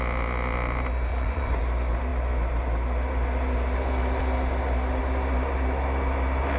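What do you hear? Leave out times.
Bosch cordless leaf blower running close to the microphone over a steady low drone.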